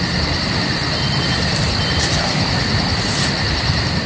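Outdoor ambience of insects: a steady high drone with a fast, even pulsing about seven times a second, over a low rumble.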